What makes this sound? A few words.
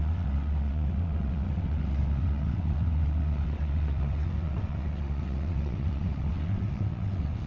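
motor grader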